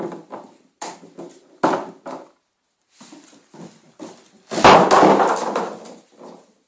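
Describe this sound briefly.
Border collie puppy gnawing a beef chew bone: irregular crunching and scraping clicks of teeth on bone.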